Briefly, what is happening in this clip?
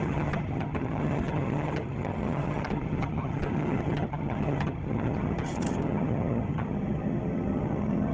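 Aerial fireworks display: shells bursting in rapid succession, dozens of sharp bangs and crackles over a steady background din.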